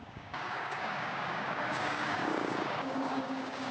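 Steady rushing noise of road traffic going by, with a low engine hum joining in about halfway through.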